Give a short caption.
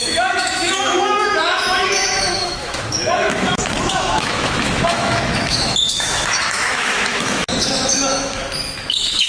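Live game sound of indoor basketball: the ball bouncing on a hardwood gym floor again and again, with players' voices calling out, echoing in a large gymnasium.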